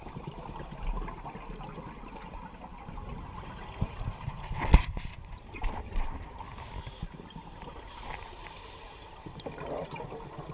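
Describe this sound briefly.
Scuba regulator heard underwater through a camera housing.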